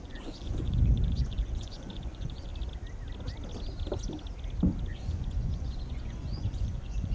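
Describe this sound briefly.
Open-air ambience: scattered bird chirps over a steady high-pitched hiss and a low rumble.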